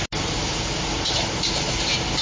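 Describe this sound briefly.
Gas wok burner running with a steady low rumble under a carbon-steel wok while noodles are stir-fried. A metal ladle and spatula clank and scrape against the wok now and then.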